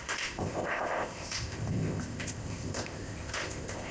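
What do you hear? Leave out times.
An Oriental-Siamese cross cat purring faintly, a low rumble, with a scatter of short light clicks and ticks throughout.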